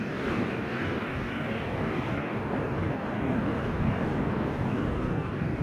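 Steady rushing noise of wind on an outdoor microphone, even throughout with no distinct tones or impacts.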